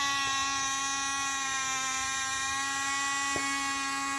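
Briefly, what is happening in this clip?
Small two-stroke glow engines of control-line combat model airplanes running flat out with a high, steady whine.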